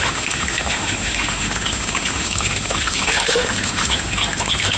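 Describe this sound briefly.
Muddy water pouring from two pipes into a shallow pool, a steady run of splashing and trickling with many small, irregular splashes and drips.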